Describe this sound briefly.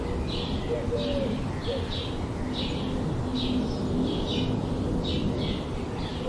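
Forest birdsong.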